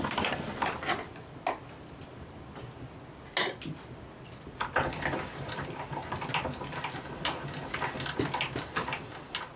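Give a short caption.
Kitchen clatter: utensils clinking and scraping against pots and bowls in irregular bursts with short pauses, with scattered sharp knocks.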